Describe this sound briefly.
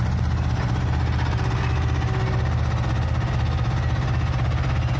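Small tandem road roller's engine running steadily with a low, rapid throb.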